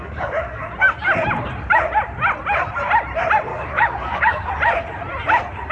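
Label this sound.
dog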